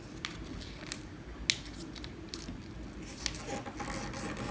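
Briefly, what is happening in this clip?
A sheet of origami paper being folded and creased by hand: scattered crisp rustles and sharp crinkles as the folds are pressed flat, over a faint steady hum.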